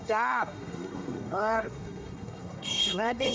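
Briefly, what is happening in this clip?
A man talking in bursts, over a steady low background rumble.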